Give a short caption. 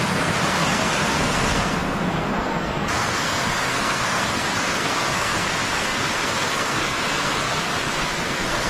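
Mountain stream rushing down a series of small rock cascades.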